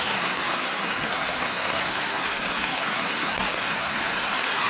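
Steady rain falling on a camping flysheet stretched overhead, with one sharp tap about three and a half seconds in.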